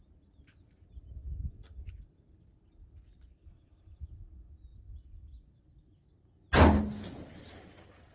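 A single shot from an M16A2 rifle firing 5.56 mm M855 62-grain ball about six and a half seconds in: a sharp crack followed by a long echo that trails off for nearly two seconds. Before the shot a bird repeats short falling chirps.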